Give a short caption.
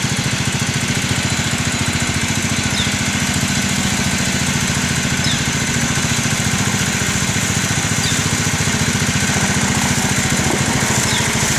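A ride-on 7.5-inch-gauge diesel-switcher model locomotive running along its track, its motor giving a steady low hum.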